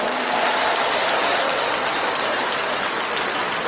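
Audience applauding: a steady patter of many hands clapping that tapers slightly near the end.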